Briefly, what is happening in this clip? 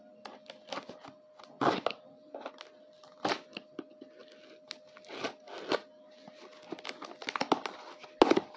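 Packaging being opened by hand.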